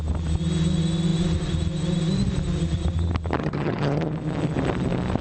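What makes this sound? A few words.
quadcopter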